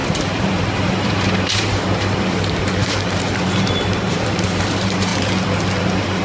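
A steady low electrical hum over constant background noise, with faint crackles of a paper wrapper being rolled around a wrap and one sharp click about two seconds in.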